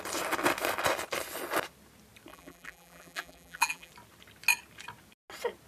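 A person slurping black-bean-sauce instant ramen noodles in one loud, noisy pull lasting about two seconds, then chewing with scattered wet mouth clicks and smacks.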